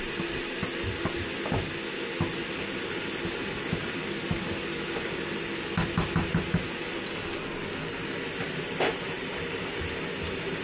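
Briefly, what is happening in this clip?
Wooden spoon working thick amala dough in an aluminium saucepan, with soft thuds.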